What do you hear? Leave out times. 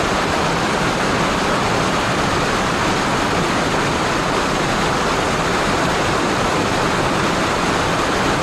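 Mountain headwater stream rushing over boulders and small cascades: a steady, even rush of water.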